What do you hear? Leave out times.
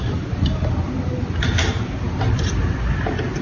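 Scattered clicks and light knocks of a fingerprint door lock's handle and lock body being handled on a door panel.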